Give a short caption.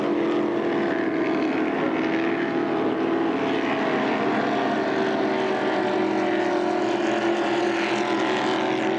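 Racing powerboat engine running flat out as the boat skims across the water.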